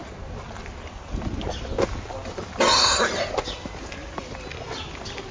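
A person coughing once, loud and short, about three seconds in, over a low outdoor background with a few faint clicks.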